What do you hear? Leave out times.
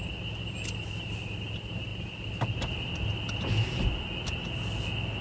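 A steady high-pitched chorus, which the speaker calls cicadas, over a car's low road hum.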